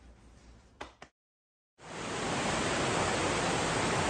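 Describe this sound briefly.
A few faint knocks, a moment of silence.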